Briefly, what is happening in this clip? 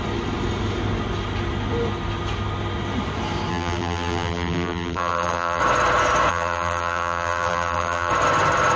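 A wood lathe spins a wooden blank while a hand-held gouge cuts it. The result is a continuous scraping, rasping hiss of the cutting over the low hum of the lathe.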